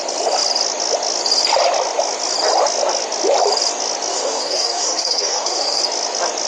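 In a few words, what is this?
frogs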